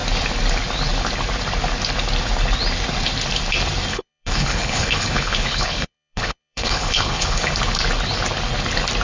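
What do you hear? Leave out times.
Keema spring rolls frying in hot oil, well browned and nearly done: a steady sizzle with scattered pops and crackles.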